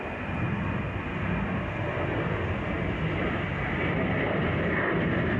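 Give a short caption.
Jet engines of a Virgin Australia Boeing 737 climbing out after takeoff: a steady rushing roar that grows louder as the plane passes overhead.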